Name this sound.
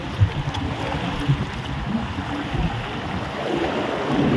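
wind and water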